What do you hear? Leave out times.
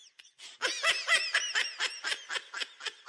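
A person laughing in quick, repeated bursts, in two bouts.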